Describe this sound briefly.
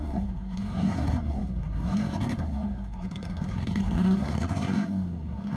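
Vintage open-wheel racing car's engine being warmed up.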